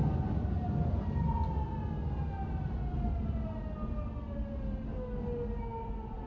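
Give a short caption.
Hitachi GTO-thyristor VVVF inverter of a Kobe Municipal Subway 1000 series train whining, several tones gliding steadily down in pitch as the train slows under electric braking. The low rumble of the running gear fades as the speed drops.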